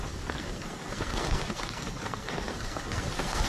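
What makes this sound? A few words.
skis on snow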